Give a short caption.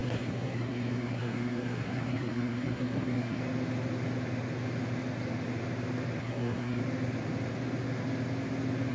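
Steady mechanical hum of a fan-like machine running in the room.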